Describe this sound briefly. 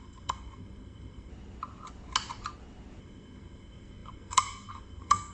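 DIP switches on a DMX512 decoder being flicked with a small screwdriver tip.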